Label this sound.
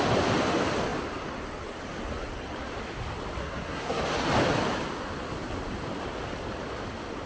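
ocean waves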